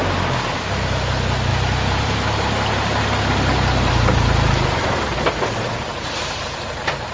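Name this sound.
truck engine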